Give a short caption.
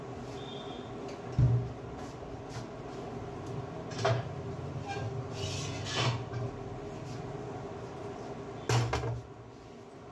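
A steady mechanical hum runs under household kitchen clatter: scattered knocks of doors and cookware.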